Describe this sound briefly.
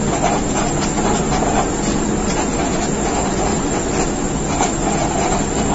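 Red marker pen writing on a paper notebook page: faint scratching of letter strokes.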